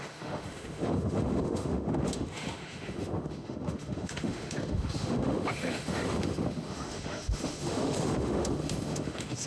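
A motor-on-axle 2.2-class RC rock crawler clambering over granite, its tires and chassis scraping and knocking on the rock in irregular scuffs, with a few sharp clacks, the loudest about three quarters of the way through.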